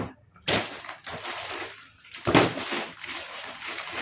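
Plastic saree cover crinkling and rustling as it is handled, with louder crackles about a second in and again past the middle.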